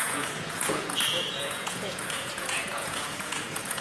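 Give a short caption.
Irregular sharp clicks of table tennis balls striking tables and bats from rallies at nearby tables, over indistinct background chatter.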